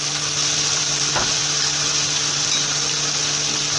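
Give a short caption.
Chicken pieces frying with softened onions in oil in a frying pan: a steady sizzle, with a few light clicks of tongs against the pan and a faint steady hum underneath.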